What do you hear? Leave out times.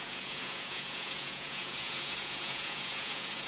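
Paniyaram batter sizzling in oil in the hollows of a paniyaram pan on a gas stove: a steady, even hiss while the balls are turned with a thin stick.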